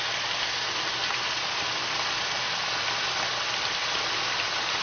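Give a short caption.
Sweet potato slices shallow-frying in hot oil in a stainless steel pan: a steady sizzle.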